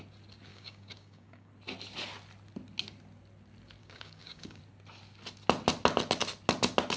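Bark chips rustling and clicking faintly as they are worked in among the orchid's roots in its pot. About five seconds in, the pot is shaken, making a loud quick rattle of bark, several taps a second, to settle the bark between the roots.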